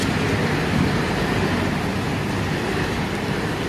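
Steady outdoor background noise: an even hiss with a faint low hum underneath and no distinct events.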